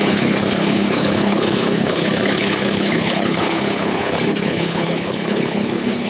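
An engine's steady low drone, slowly fading.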